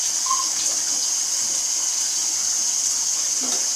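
Water running steadily into a kitchen sink, an even hiss, as water is poured from a small steel cup over a newborn being bathed.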